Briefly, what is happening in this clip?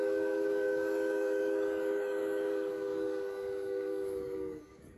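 Steam locomotive's chime whistle sounding a steady chord of three notes in long blasts.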